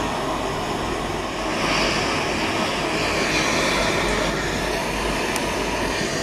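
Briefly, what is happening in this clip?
Two gas torches burning with a steady roar, one melting gold in a melt dish and the other heating the ingot mold.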